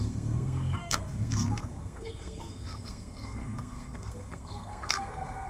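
Chickens clucking and small birds chirping in the background, with a few sharp clicks.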